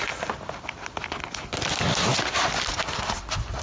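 Clear plastic air-cushion packaging crinkling and rustling as a laptop is pulled out of it by hand, with scattered small clicks and a louder rustle a little past halfway.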